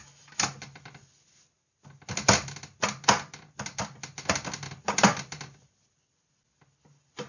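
Upturned metal cupcake pan clattering on a round metal cake tin and being knocked on its cups through a knitted cloth, to shake the baked oat cookies loose. Quick runs of sharp metallic knocks in two spells, then a single knock near the end.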